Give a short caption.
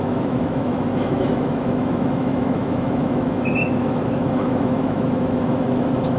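Siemens Desiro ML electric multiple unit standing at a station platform with its doors open, its onboard equipment giving a steady electric hum.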